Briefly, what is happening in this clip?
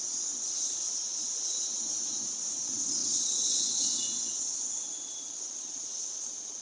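A steady high-pitched buzzing drone like an insect chorus, over a faint low noise of distant road traffic.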